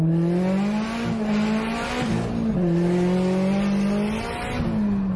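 Engine of a turbocharged Toyota 86 (flat-four) accelerating hard, heard from inside the cabin. It revs up, drops back in pitch about halfway through on a gear change, then climbs again and eases off near the end.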